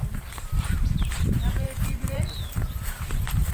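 Wind rumbling on the microphone and footsteps through dry wheat stubble, with faint voices calling in the distance.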